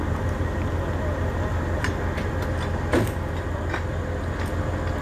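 Heavy diesel truck engine running at a steady low idle, with a few light knocks and one sharp knock about three seconds in.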